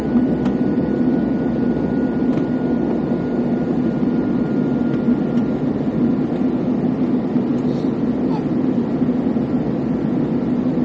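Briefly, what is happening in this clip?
Steady engine and airflow noise inside the cabin of a JetBlue Airbus A321.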